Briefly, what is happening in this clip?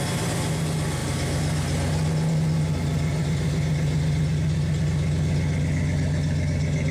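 The truck's 5.0-litre fuel-injected, supercharged Ford V8 starts and settles into a steady idle.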